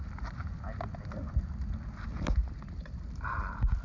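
Small wood campfire of sticks and split kindling crackling, with scattered sharp pops, the loudest about halfway through.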